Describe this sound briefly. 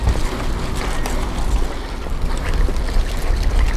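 Steady low wind rumble on the microphone, with a few sharp knocks and rope scrapes as a crab ring is hauled up hand over hand and set down on the dock.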